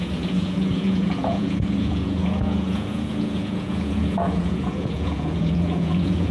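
Stuffed bitter gourds sizzling steadily in a little hot oil in a kadhai, just laid in to shallow-cook. There is a sharp utensil click about two seconds in, another soon after, and a few lighter taps, over a steady low hum.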